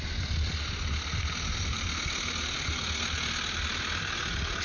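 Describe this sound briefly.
Engine of an off-road 4x4 revving and labouring as it crawls close past over a muddy track.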